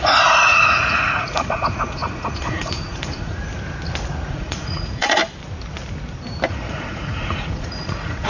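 Large knife cutting and jointing a whole raw chicken on a board: a loud scraping cut early on, scattered small clicks, and one sharp knock about five seconds in.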